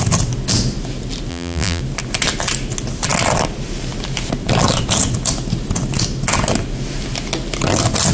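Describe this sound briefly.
Tesseract Set neodymium magnetic balls clicking and clacking against each other as layers of a ball sculpture are pried apart with a plastic card.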